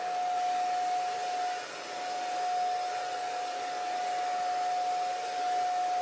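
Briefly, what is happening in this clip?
Handheld hair dryer with a comb attachment running steadily while blow-drying hair: a constant rush of air with a steady whine on top.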